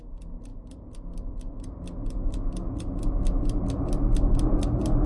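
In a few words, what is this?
sound effect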